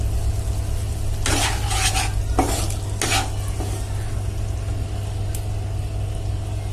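Slotted wooden spatula stirring cauliflower and potato pieces through watery spice masala in a non-stick wok, over a faint sizzle. There are four scraping strokes in the first half, with a steady low hum underneath.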